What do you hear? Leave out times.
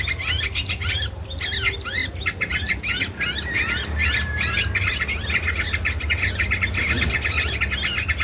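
Small songbirds chirping continuously in a dense, rapid chatter of short high calls, over a steady low background rumble.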